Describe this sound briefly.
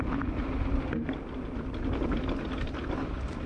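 Electric mountain bike riding fast down a rough dirt trail: tyres rolling and the bike rattling over rocks and roots, with frequent irregular knocks and a steady hum underneath.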